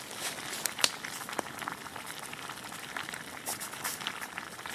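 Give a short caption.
Split cedar wood fire crackling, with a steady hiss and many sharp pops.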